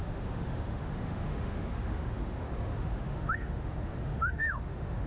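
Steady outdoor rushing noise, heaviest in the low end, with two short chirps that rise and fall in pitch, about three and a half and four and a half seconds in.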